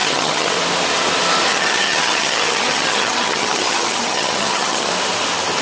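Steady hissing background noise of a car service bay, with a faint click about three and a half seconds in.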